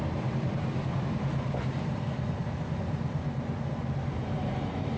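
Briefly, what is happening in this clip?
Inside a NABI 40-foot transit bus under way: its Cummins ISL9 inline-six diesel runs steadily under the road and body rumble.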